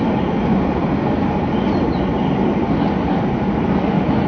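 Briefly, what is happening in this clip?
Tokyu 5050 series electric commuter train pulling into an underground station platform and slowing.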